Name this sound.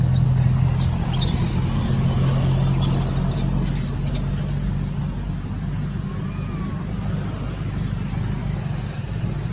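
vehicle engine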